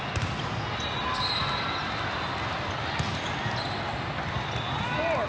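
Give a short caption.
Din of a large hall full of volleyball courts: many voices talking and calling at once, with scattered sharp knocks of volleyballs being hit and bouncing.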